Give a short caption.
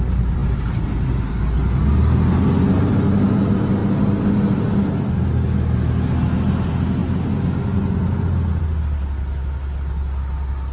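Truck engine heard from inside the cab while driving.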